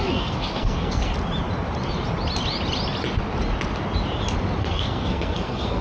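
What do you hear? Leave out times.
A flock of small birds chirping continuously, many short calls overlapping, over a steady low rumble, with a few faint ticks.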